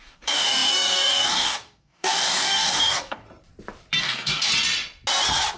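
Milwaukee cordless power saw cutting through a galvanized steel water pipe, its motor running in four bursts of about a second each with a steady high whine.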